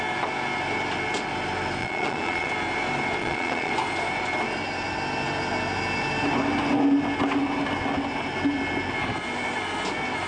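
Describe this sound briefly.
Diesel engine of a TAFE tractor-mounted backhoe loader running steadily while the backhoe digs and lifts soil.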